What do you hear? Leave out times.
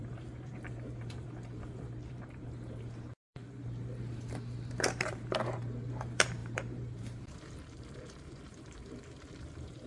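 Boiled potatoes being mashed in a metal saucepan with a plastic potato masher: soft wet squishing.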